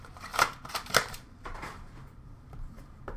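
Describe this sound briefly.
Hands handling trading-card boxes and their packaging: a string of short clicks, scrapes and crinkles of cardboard and plastic.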